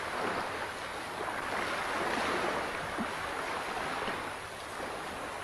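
A soft, steady rushing noise that swells about two and a half seconds in and eases off again, with a few faint ticks.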